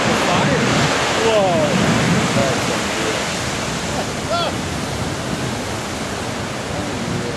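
Big ocean surf breaking on coastal rocks: a heavy, steady rush of whitewater that slowly eases after the wave's burst.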